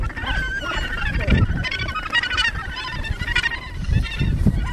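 Breeding colony of Australasian gannets calling: many short calls overlapping one another without a break.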